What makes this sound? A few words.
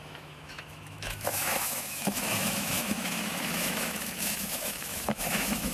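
straw rustling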